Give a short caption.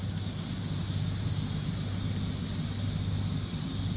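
A steady, high chorus of insects over a low, even hum.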